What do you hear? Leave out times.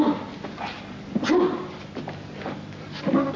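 Several men making short indistinct vocal sounds, grunts, mutters and brief exclamations, mixed with scattered knocks and rustles as they move about, over a steady low hum.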